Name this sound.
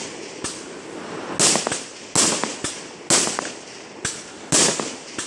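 fireworks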